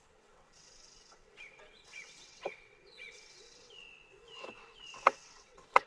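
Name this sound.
birds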